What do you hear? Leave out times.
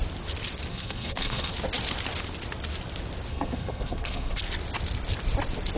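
Irregular crunching and rustling of dry leaves and pine straw underfoot as the chickens move over the ground.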